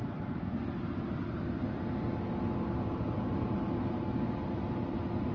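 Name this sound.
flow hood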